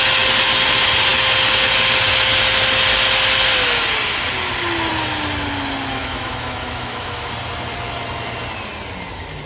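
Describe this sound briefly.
Power drill running steadily, spinning a white slug while sandpaper is held against it, a steady whine under a sanding hiss.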